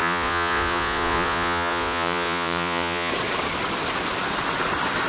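Small waterfall: water pouring down in a steady rushing hiss.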